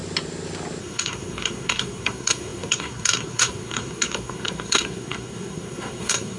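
Irregular sharp metallic clicks and taps from handling a porta power hydraulic hand pump: its handle being worked and its fittings knocked, here to let the pressure off the ram. A faint steady hum runs underneath.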